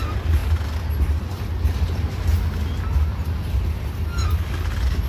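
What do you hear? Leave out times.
Loaded tank-car freight train rolling past at close range: a steady low rumble of wheels on rail, with irregular clicks as wheels pass over rail joints.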